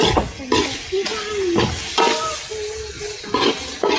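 A metal spoon stirring and scraping chopped onions, ginger, garlic and green chillies as they sizzle in oil in a large metal uruli, knocking against the side of the pan about six times.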